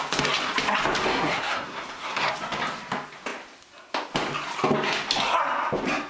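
A beagle scrambling and whining on a tile floor, amid repeated knocks and rubbing from a vinyl exercise ball being rolled and bumped at it.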